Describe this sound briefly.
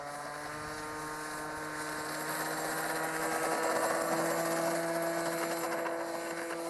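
Radio-controlled model airplane's engine and propeller opening up to full throttle for a takeoff run.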